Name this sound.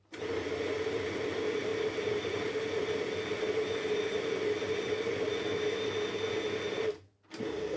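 blender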